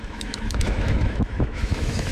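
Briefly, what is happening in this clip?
Wind rumbling on the camera microphone and mountain-bike tyres (Maxxis Ikons) rolling over hard-pack dirt with loose dirt on top during a descent.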